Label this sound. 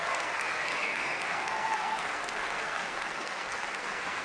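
applause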